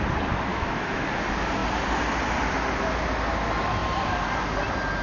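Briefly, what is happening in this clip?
Street traffic noise, with a vehicle passing close.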